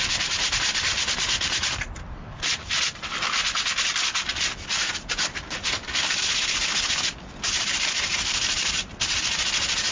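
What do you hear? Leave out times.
Hand-held sandpaper rubbing along a hickory axe handle in uneven runs of strokes with short pauses, sanding off the handle's lacquered finish.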